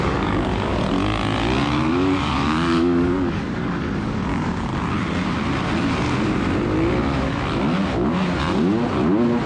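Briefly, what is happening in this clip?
Dirt bike engine revving, its pitch rising and falling over and over as the rider works the throttle and gears around the track, with other bikes' engines mixed in.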